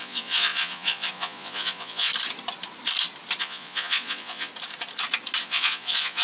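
Hard plastic action-camera mount parts and their thumbscrew clicking and scraping as they are handled and fitted together: a string of irregular light clicks, with two longer scrapes about one and a half and two and a half seconds in.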